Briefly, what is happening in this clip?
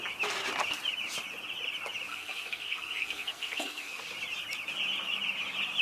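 A large flock of broiler chickens in a shed, many birds calling at once in a steady high chorus.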